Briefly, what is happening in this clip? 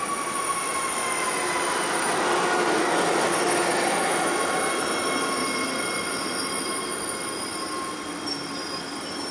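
Commuter train passenger cars moving at low speed alongside a platform, the wheels squealing on the rails in several high, shrill tones over a rumble.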